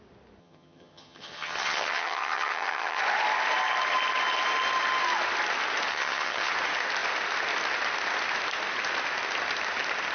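Large arena crowd applauding at the end of a speech: the clapping starts about a second in, builds quickly and holds steady, easing off slightly toward the end.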